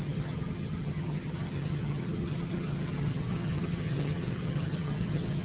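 Steady low rumble of background noise, with a brief high chirp about two seconds in.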